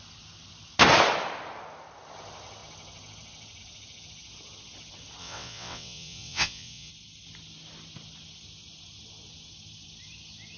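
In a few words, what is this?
pistol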